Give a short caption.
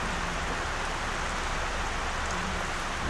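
Steady rain falling, an even hiss.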